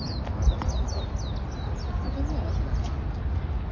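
A small bird chirping in a quick run of short, high, downward-hooked notes, several a second, thinning out near the end, over a steady low rumble.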